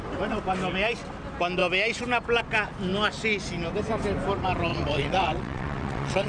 Adelfas, Madrid, Madrid, Spain - Pacífico Puente Abierto - Transecto - 05 CEIP Calvo Sotelo
Pacífico Puente Abierto - Transecto - CEIP Calvo Sotelo
7 April 2016